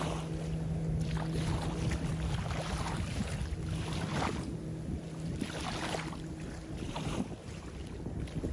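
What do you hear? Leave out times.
Wind buffeting the microphone in loud, uneven gusts.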